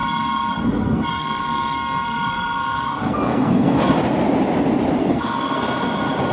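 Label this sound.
subway train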